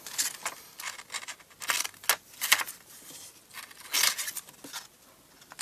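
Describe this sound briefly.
Scissors cutting paper: a run of short, irregular snips with rustling of the sheet as it is turned between cuts.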